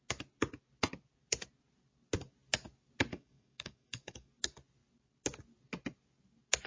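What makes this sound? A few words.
computer keyboard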